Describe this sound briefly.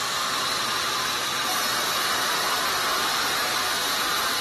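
Band sawmill running and cutting lengthwise through a teak log on its carriage, a loud, steady saw noise.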